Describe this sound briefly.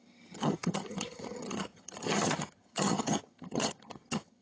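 Handling noise of plastic slime containers and the phone: a string of sharp knocks and short rustling scrapes.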